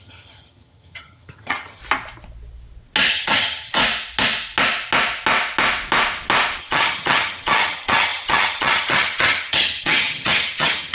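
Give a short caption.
A steel hammer striking the sheet-steel flange of an early Ford pickup cab-corner panel held over the edge of a round steel-topped stand.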